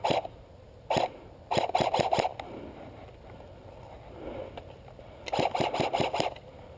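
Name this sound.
airsoft gun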